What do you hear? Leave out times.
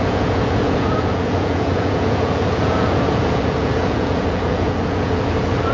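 Steady low drone of a passenger ship's engine heard from the open deck, with faint voices now and then.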